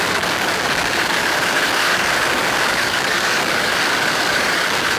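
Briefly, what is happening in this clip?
Flexwing microlight trike's engine running at a steady cruise throttle in flight, a constant drone with no change in pitch, under a steady rush of wind on the microphone.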